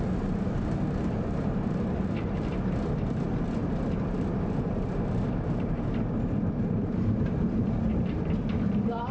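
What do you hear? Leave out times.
1947 PCC streetcar running along its rails, heard from inside: steady running noise with a low motor and gear hum that shifts in pitch as the car's speed changes.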